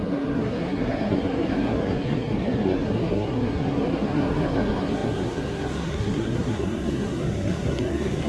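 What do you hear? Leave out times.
Ocean surf breaking and washing up the beach, with wind buffeting the microphone.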